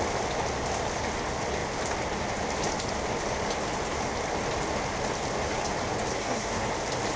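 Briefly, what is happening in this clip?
Heavy wind-driven thunderstorm rain pouring steadily, a dense, even hiss.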